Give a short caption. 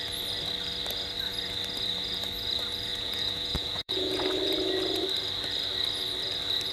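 Night chorus of insects: a steady, faint high trill that runs without a break.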